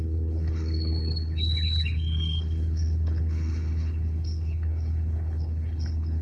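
Birds chirping, with a few short high whistled notes, some falling, about one to three seconds in, over a steady low hum that runs throughout and is the loudest sound.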